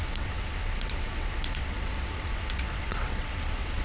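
Computer mouse button clicking: a few short clicks, mostly in quick pairs about a second apart, over a steady low hum.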